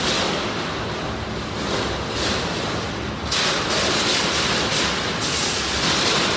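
Loud combat-robot fight in the arena: a constant wash of noise with several stretches of harsher hiss and clatter as the robots drive, flip and hit each other on the steel floor.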